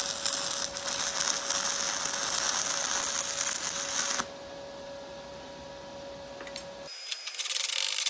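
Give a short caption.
Stick-welding arc of an E6010 rod on DC electrode-positive at about 90 amps, from a BlueArc 200STI inverter welder, run with a whip-and-pause technique.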